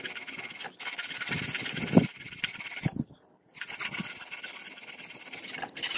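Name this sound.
file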